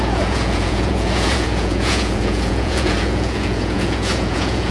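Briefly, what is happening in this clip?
Newspaper rustling and crinkling in short, irregular crackles as puppies walk on it and tug at a torn sheet, over a steady low hum.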